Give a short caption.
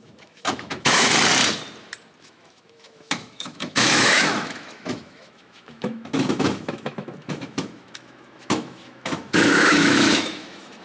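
Pneumatic wheel guns rattling in a series of short bursts, undoing and tightening the centre-lock wheel nuts during a race car's pit-stop tyre change.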